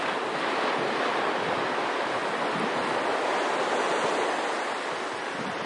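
Ocean surf breaking on a sandy beach: a wave crashes right at the start and its wash runs on as a steady rush that eases slightly near the end.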